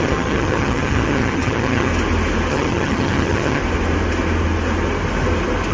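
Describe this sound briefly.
Paddy thresher running steadily under load: a loud, continuous mechanical drone with a strong low hum under a broad rushing noise of straw and grain going through the machine.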